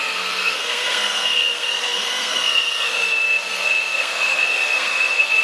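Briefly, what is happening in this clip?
Handheld Skil belt sander running steadily with a high motor whine as it sands with the grain across the painted face of a carved wooden sign, taking off the paint.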